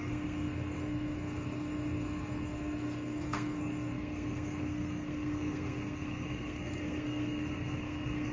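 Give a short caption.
Steady mechanical hum of a machine or engine running without change, one low tone held throughout.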